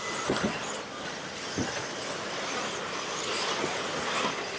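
Several 1/10-scale electric 4WD off-road RC buggies racing on a dirt track: a steady high-pitched whine of motors and drivetrains mixed with tyre noise. A few sharp knocks stand out over it.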